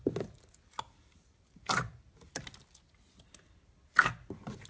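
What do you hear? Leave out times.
Glossy slime popping and clicking as fingers poke and press into it.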